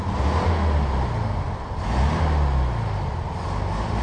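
1971 Volkswagen Beetle's air-cooled flat-four engine running as the car is driven, its speed rising and falling twice.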